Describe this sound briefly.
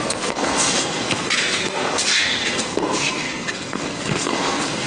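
Tennis rally.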